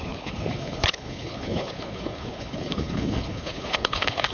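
Running footfalls and wind buffeting a head-mounted camera's microphone. One sharp crack about a second in, and a quick string of clicks near the end.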